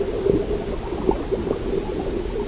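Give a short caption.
Creek at night: a steady high chorus of nocturnal insects, with a few splashes as a sitatunga wades through the water.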